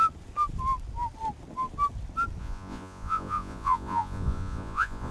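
A person whistling a quick tune of short notes that dip in pitch and climb again, ending on a rising slide, over footsteps on a dirt path and wind on the microphone.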